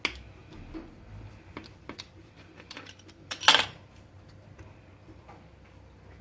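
Light taps and clicks of dough and a rolling pin being handled on a floured worktop, with one louder knock about three and a half seconds in as the rolling pin comes into play.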